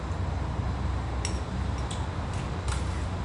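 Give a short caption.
Metal spoon clinking and scraping against a stainless steel bowl while eating.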